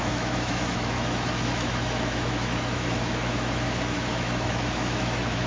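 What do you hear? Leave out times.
Steady humming hiss of a kitchen range, with the over-the-stove vent fan running and the gas burner lit under a frying pan.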